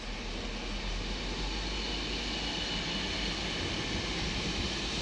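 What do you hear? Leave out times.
Class 59 diesel freight locomotive passing close by, its two-stroke V16 engine running under load. A long train of loaded stone hopper wagons follows, their wheels rumbling and clattering steadily over the rails.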